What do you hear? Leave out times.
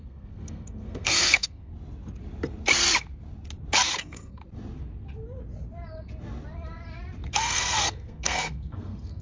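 Power drill driving a self-drilling screw into a rusty iron weight. Short bursts and knocks come first.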